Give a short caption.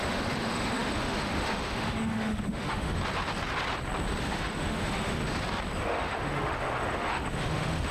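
Strong gusty wind buffeting the onboard microphone of a DJI F550 Flamewheel hexacopter, over the hum of its motors and propellers, which wavers up and down in pitch.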